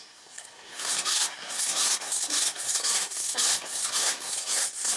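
A toddy tapper's knife (chettukathi) being whetted on a wooden sharpening paddle: quick rasping strokes, about three to four a second, starting about a second in.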